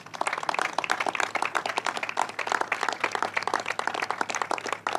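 Applause: a group of people clapping, with the separate hand claps distinct.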